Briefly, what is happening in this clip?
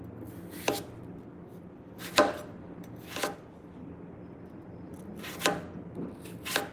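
Kitchen knife cutting food on a cutting board.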